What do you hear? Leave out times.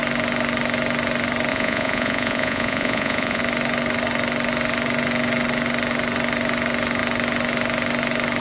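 Film projector running, a steady unchanging mechanical sound with a constant hum.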